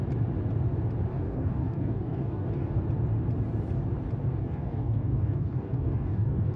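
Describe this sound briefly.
Steady low rumble of a car driving at road speed, heard from inside the cabin: road and engine noise with no change in pace.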